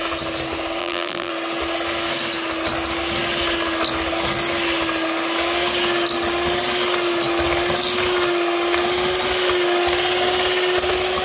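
SilverCrest electric hand mixer running at a steady speed, its beaters creaming butter and sugar in a metal bowl: a steady motor hum with scattered light ticks of the beaters against the bowl.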